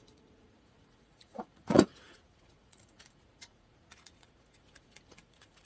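Hand tools being handled against a carbon fibre drone frame while its screws are tightened: faint scattered ticks, with a small knock and then one sharp, loud clack about two seconds in.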